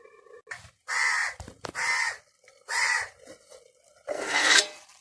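A crow cawing three times, about a second apart. Near the end comes a brief, louder scraping noise.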